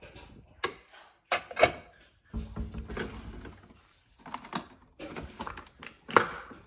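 Kitchen handling knocks and clicks: a ceramic mug taken out of a cabinet and set on a Keurig 2.0 coffee brewer's drip tray, and the brewer's lid lifted open and pressed shut, with the sharpest click near the end.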